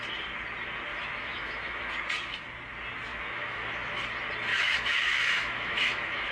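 A smartphone being scraped and ground against asphalt pavement: a steady rasping, with two sharp clicks and louder scrapes in the last few seconds.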